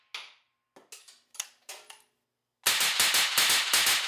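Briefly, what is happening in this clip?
Suppressed 9mm gunfire from a Zenith Z5P carbine fitted with an AB Suppressor F-4L and run on a Franklin Armory binary trigger.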